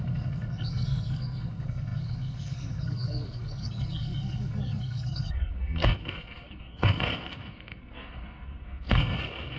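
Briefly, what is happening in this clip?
A flock of whistling ducks calling with many high, thin whistles over a steady low hum.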